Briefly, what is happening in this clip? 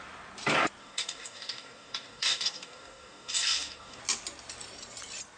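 Metal clinks and clacks of a steel firing fork and mesh trivet as a freshly fired enamel piece is taken out of a small electric enamelling kiln and set down on a stone worktop.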